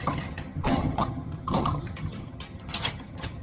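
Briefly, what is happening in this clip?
Irregular clicks and taps of a computer keyboard being typed on, over a low steady background rumble.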